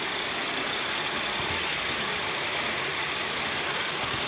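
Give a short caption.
LBSC Heilan Lassie, a 3.5-inch gauge live steam model of an LNER A1 Pacific, running along the track under steam. A steady mix of its exhaust and its wheels on the rails, heard close behind the cab.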